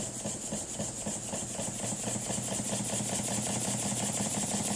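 Small double-acting model steam engine (1-inch bore, 2-inch stroke) running on compressed air, its rapid exhaust puffs and clattering motion quickening and growing louder as the air pressure is turned up to about 5 psi.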